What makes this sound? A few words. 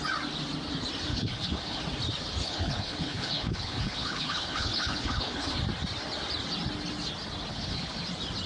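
bird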